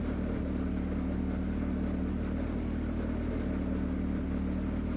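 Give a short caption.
Turbocharged Dodge Neon four-cylinder engine idling steadily while warming up, idling a little high.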